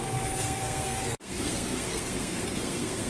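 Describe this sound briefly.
Bakery dough-handling machinery running steadily: the rollers and conveyor of a semi-automatic taftoon bread line.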